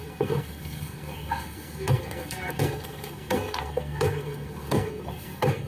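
A hammer knocking on wooden concrete formwork to strip it loose. There is one sharp blow at the start, then, after a pause, six strikes about every 0.7 s.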